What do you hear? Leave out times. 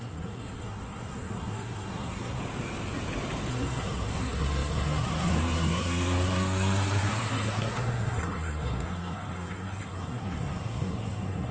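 Low engine hum of a passing motor vehicle over a steady outdoor noise.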